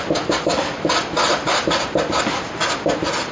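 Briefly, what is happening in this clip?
Felt-tip marker writing on paper: a faint, quick run of short scratchy strokes as block capital letters are drawn out one after another.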